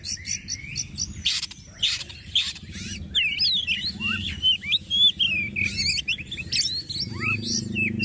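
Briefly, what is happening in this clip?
Oriental magpie-robin singing without a break: a fast, loud, varied stream of whistled slurs, trills and sharp chattering notes, the rapid "nembak" (firing) delivery that kacer keepers prize.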